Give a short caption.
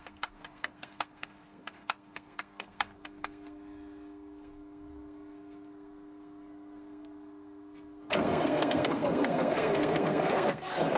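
The Kirovets K-700A's V8 turbo diesel cranks and tries to start after six years standing.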